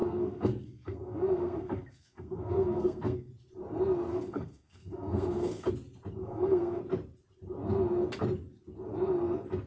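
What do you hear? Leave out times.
Samsung front-loading washing machine in its wash cycle.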